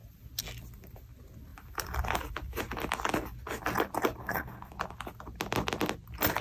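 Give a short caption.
Close-up handling of zippered faux-leather coin purses: a zipper pulled open and the purse rustling, in two loud bouts of scraping. Between them is a quieter stretch of faint ticks and light pattering as small plastic charms are tipped into a glass dish.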